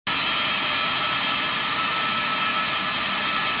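Boeing C-17 Globemaster III's four Pratt & Whitney F117 turbofan engines running while the aircraft taxis: a steady hiss with several high whining tones. It starts abruptly about a quarter second in.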